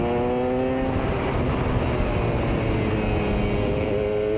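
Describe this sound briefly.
Classic racing motorcycle engine heard from on board at full race pace, its pitch climbing as it accelerates through the gears and dropping sharply several times as the rider shuts off for corners, with a steady rushing noise underneath.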